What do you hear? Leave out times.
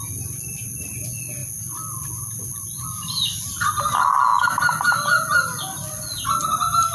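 Male zebra dove cooing in bouts of rapid, stuttering trilled coos, several phrases in a row with pauses between bouts.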